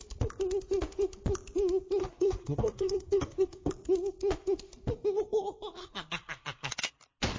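Beatboxing: a steady rhythm of mouth clicks and snare-like hits under a repeated wobbling hooted bass tone, speeding up near the end. It stops briefly, then a sudden loud burst of noise dies away over about a second and a half.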